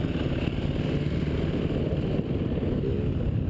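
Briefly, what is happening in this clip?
Husaberg FE 350's single-cylinder four-stroke engine running hard on a dirt track.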